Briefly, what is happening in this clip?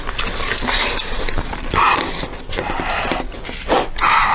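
Close-miked eating sounds.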